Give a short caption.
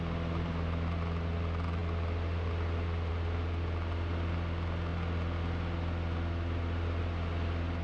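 Cessna 152's Lycoming four-cylinder engine and propeller, heard from inside the cabin, running steadily.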